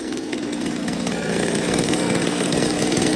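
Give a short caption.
Ported, custom-built Stihl MS200T two-stroke top-handle chainsaw running at high revs and cutting wood.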